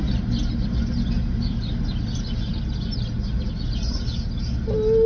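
Small birds chirping outside over a steady low background hum. Near the end a woman's voice starts a long, held "ooh".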